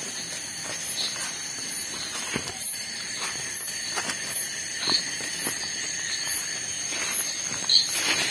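Night insect chorus: a steady high-pitched buzz with short, sharp high chirps repeating roughly once a second, over the faint rustle of footsteps through undergrowth.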